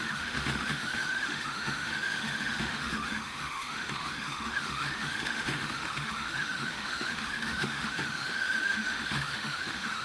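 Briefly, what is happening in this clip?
RC rock crawler's brushed electric motor and gear train whining steadily as it drives over grass, heard close up through the onboard FPV camera.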